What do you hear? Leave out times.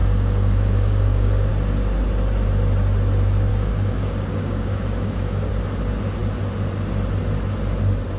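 Boat engine running steadily, a low rumble with a steady hum, heard from inside the cabin.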